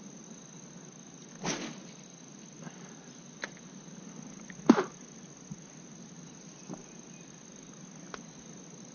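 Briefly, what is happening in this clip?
A steady high insect drone, like crickets.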